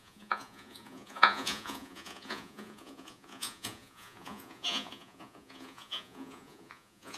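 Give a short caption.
Handling noise of wiring being worked by hand into a tight rubber grommet: scattered scratching and rubbing of cable, rubber and plastic, with occasional sharp clicks.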